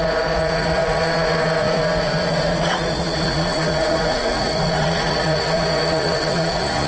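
Multirotor drone's electric motors and propellers humming steadily, heard close up through the drone's own onboard camera, with a brief click about two and a half seconds in.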